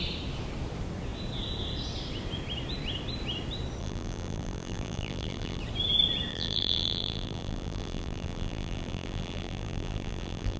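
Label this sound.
songbird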